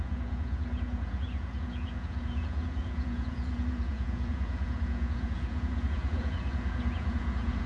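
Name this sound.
diesel locomotive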